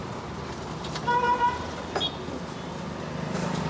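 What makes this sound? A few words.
vehicle horn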